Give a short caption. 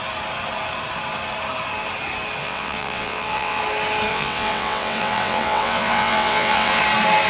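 Finish Thompson electric drum pump running steadily with a motor whine while pumping bleach out of a carboy.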